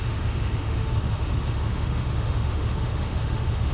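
Steady low rumble of engine and road noise heard from inside a moving vehicle.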